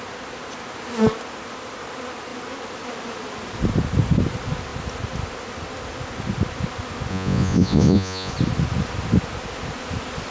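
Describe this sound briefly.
Honeybees from a freshly installed package buzzing steadily around an open hive.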